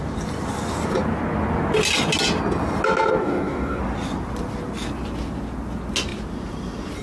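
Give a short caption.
Metal parts of a Ricoh IM C copier fuser unit clinking and clattering as the fuser belt assembly is taken apart by hand.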